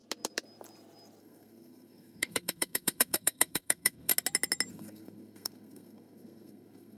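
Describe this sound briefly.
Steel fence-post pipe being driven into the ground, struck repeatedly on top: three quick runs of sharp ringing metallic taps.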